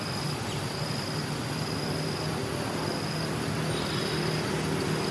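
An insect calling in short, even, high-pitched trills, each about half a second long and repeated roughly once a second, over a steady outdoor hiss.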